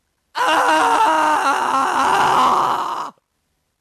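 A person's long, wavering cry of pain, a groaning scream lasting nearly three seconds. It starts abruptly about half a second in and cuts off sharply.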